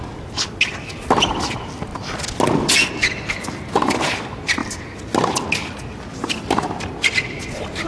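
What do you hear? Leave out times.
Tennis rally on a hard court.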